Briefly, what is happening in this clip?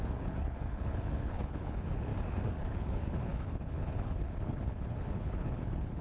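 2007 BMW R1200GS boxer-twin engine idling at a stop.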